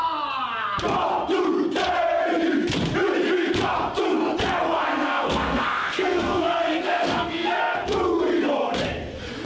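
A group of men performing a Māori haka: loud shouted chanting in unison, punctuated by sharp rhythmic beats about twice a second.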